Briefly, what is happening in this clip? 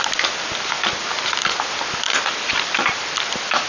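Playing cards being dealt one at a time into rows on a table.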